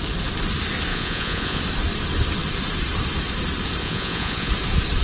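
Food sizzling in a frying pan on a portable gas camping stove, a steady hiss, with a few low thumps near the end.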